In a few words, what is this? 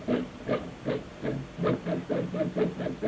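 linear rail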